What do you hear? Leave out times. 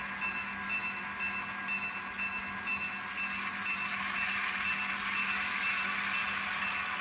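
Miniature diesel locomotive sound from an ESU LokSound V5 micro decoder in a Kato N scale E5A, played through its tiny speaker.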